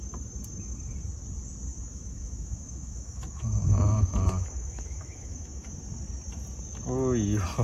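A steady high-pitched insect drone over a low rumbling haze. A person's short voiced sounds come in about halfway through and again near the end.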